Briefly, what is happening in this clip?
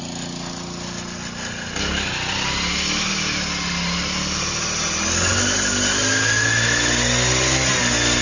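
Single-cylinder four-stroke GX35-type brush cutter engine pull-started: two short bursts from the starter pulls.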